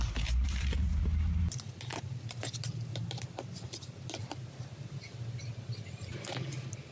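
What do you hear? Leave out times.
Plastic toy construction pieces clicking and knocking together as they are handled and fitted onto an axle. The clicks are light and irregular, a few at a time.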